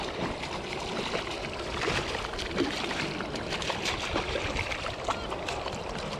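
Hooked bluefish thrashing and splashing at the surface beside a kayak, a run of short, irregular splashes over steady wind and lapping water.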